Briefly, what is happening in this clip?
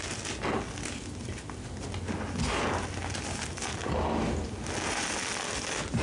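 Hands squeezing and sifting crumbled dyed gym chalk.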